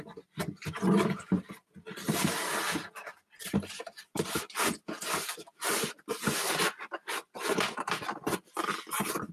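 A cardboard shipping box and the item being handled and test-fitted, making a quick series of rustles, scrapes and knocks. A longer scraping rustle comes about two and a half seconds in.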